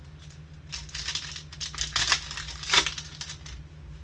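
The wrapper of a 2019 Sage Hit football card pack crinkling as it is torn open by hand, with the loudest rip about three seconds in.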